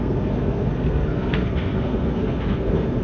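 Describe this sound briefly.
Passenger train running, heard from inside the carriage: a steady low rumble with a few scattered light clicks.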